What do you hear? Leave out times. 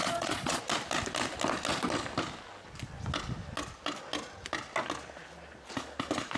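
Paintball markers firing.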